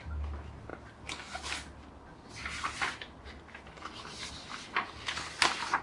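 Sheets of paper rustling as they are picked up and shuffled by hand, in several short bursts.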